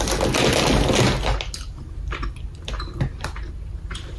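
Close-miked chewing of gummy candy: moist, sticky mouth sounds for about the first second and a half, then a few faint mouth clicks.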